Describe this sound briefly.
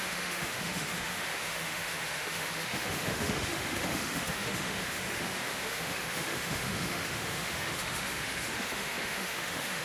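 Steady heavy rain with low rolling rumbles of thunder swelling now and then.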